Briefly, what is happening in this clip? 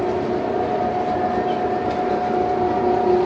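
Electric wharf hoist lowering a rental skiff on its chains: the motor runs with a steady two-note hum over a rumbling mechanical noise.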